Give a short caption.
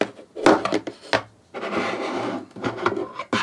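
Small plastic clicks, taps and rubbing from a partly dismantled Nikon Z50 mirrorless camera body and its rear panel being handled while ribbon cables are fitted.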